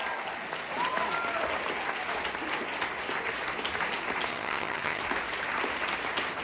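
Audience applauding, a dense, steady clapping that starts as a sung note fades.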